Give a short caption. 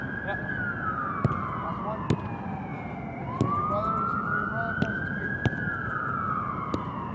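A wailing emergency-vehicle siren.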